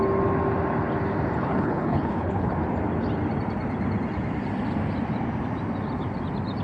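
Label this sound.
church bell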